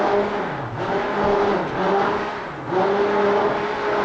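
Handheld electric whisk motor whipping coconut cream, starting suddenly and running with a steady whine whose pitch sags briefly about three times before picking back up. The motor has been running so long that it has become very hot.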